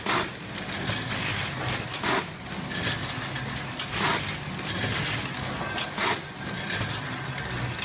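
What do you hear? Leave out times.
Automatic popcorn bagging machine running.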